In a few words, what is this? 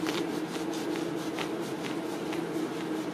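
towel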